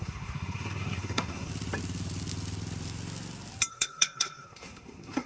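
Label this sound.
engine, spatula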